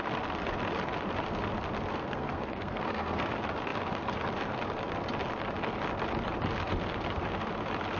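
Heavy rain falling on a moving car, mixed with its tyres on the flooded road, a steady noise heard from inside the car.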